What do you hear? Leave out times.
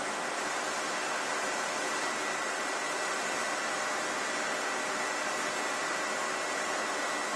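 Steel rolling mill machinery running as a hot bar passes through: a loud, steady industrial din with constant whining tones.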